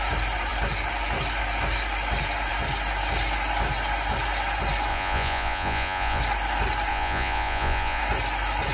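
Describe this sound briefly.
Nespresso Lattissima Touch frothing milk: the machine runs with a steady, unbroken hiss and hum as frothed milk pours from its milk spout into the glass.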